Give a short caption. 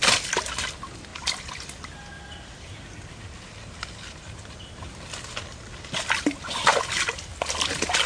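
A sudden splash as a slingshot arrow hits the water of a shallow stream.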